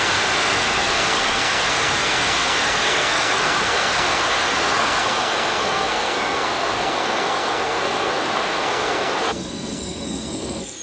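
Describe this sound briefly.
Small model turbine jet engine running at full throttle on Jet A kerosene.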